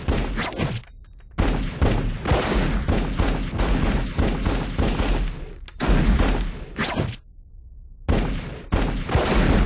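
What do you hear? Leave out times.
Rapid movie gunfire: long volleys of many shots in quick succession, broken by brief pauses.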